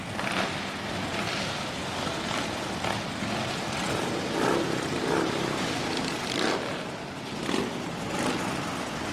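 A long line of motorcycles, mostly big touring bikes, riding slowly past at parade pace, engines running in a continuous rumble. It swells several times as individual bikes pass close.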